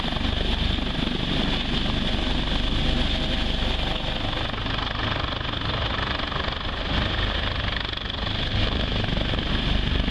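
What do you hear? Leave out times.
HH-65 Dolphin twin-turbine helicopter hovering low as it comes in to land. The rotor and turbine noise runs steadily, with a high whine above it.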